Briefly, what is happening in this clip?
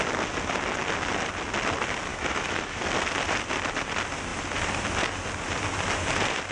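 Heavy wind rush buffeting a helmet-mounted camera's microphone while riding at speed on a dirt track, with the vehicle's engine mostly buried under it.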